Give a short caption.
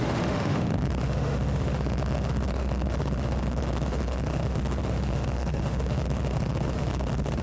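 WACO biplane's engine running steadily in flight, a low hum under loud wind rushing past the open cockpit onto the microphone.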